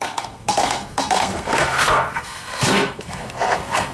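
Long acrylic nails scratching and tapping on a cardboard box of Melano CC sheet masks held close to the microphone: a dense run of crackly scratches starting just after a moment of silence.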